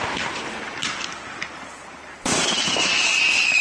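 Fireworks going off: scattered pops and a bang about a second in, then a loud sharp bang about two and a half seconds in. After the loud bang comes a firework's whistle that glides slowly down in pitch.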